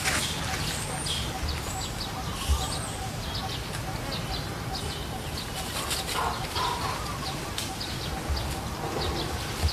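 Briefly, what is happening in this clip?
Scattered short, high-pitched animal chirps and squeaks, some sliding in pitch, over a steady low background rumble.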